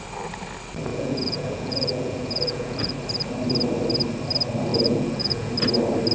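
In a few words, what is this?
cricket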